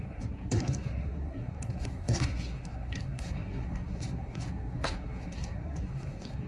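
Slime being stretched and kneaded by hand, giving scattered small sticky clicks and pops, a few of them louder, over a low steady hum.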